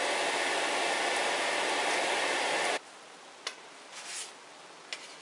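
A steady hiss at the stove while pancakes cook in a frying pan, cutting off abruptly about halfway through. After it come two light clicks and a short scrape of a spatula on a metal baking sheet as the pancakes are set down.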